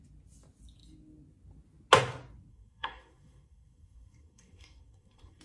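A sharp knock of glass on a hard surface about one and a half seconds in, then a softer one about a second later, with a few faint ticks near the end: small glass bottles and glassware being handled on the worktable while fragrance oil is measured out.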